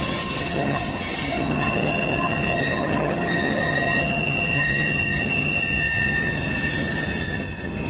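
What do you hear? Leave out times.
Freight train passing.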